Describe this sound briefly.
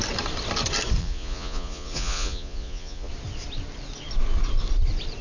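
Birds chirping in short scattered calls over outdoor ambience.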